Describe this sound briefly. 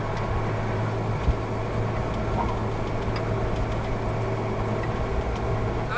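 Case IH Magnum 7140 tractor's six-cylinder diesel engine running steadily while driving, heard from inside the cab.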